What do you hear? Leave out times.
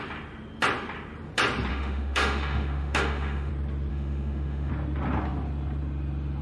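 Demolition sounds.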